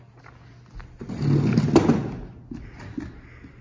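A person moving about among metal folding chairs on a wooden stage: a scuffling, clattering noise that rises about a second in, with one sharp knock about two seconds in, then a few light steps.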